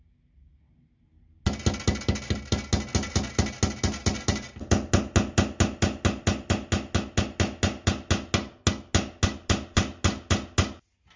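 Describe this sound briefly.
Rapid, rhythmic hammer taps of metal on metal with a ringing steel tone, a tool being driven against the old handsaw's handle fastening to work it loose, which is tough going.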